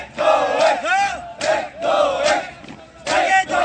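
A squad of marching cadets shouting in unison in several loud bursts, one drawn out with its pitch rising and falling.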